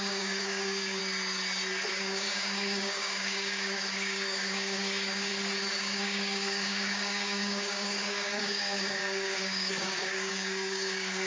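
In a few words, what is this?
orbital sander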